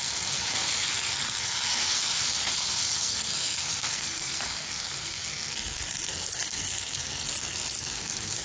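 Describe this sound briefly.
Steelhead fillet frying in melted butter in a small pan: a steady sizzle, with a few light ticks of a fork against the pan.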